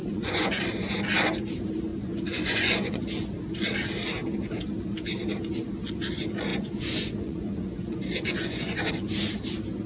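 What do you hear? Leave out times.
Black Sharpie felt-tip marker drawing small circles and ovals on paper: a series of short, faint scratchy strokes at uneven intervals, over a low steady room hum.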